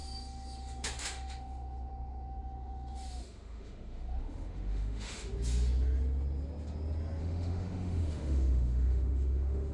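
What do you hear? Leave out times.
Irisbus Citelis CNG city bus heard from inside: over a steady high tone, the pneumatic doors let out two sharp air hisses.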